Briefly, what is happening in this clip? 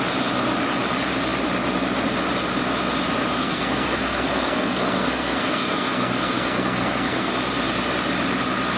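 Bell 206 JetRanger turbine helicopter starting up.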